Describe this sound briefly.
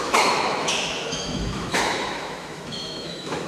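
Squash rally.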